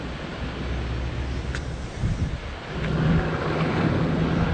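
Toyota Landcruiser 79 series' V8 turbo-diesel engine running as the four-wheel drive crawls down a rutted sand track. Its note rises and gets louder about three seconds in.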